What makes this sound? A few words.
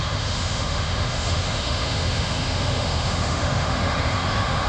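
combine harvester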